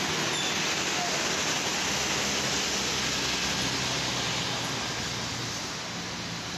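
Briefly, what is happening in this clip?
Bus engines running at a bus depot.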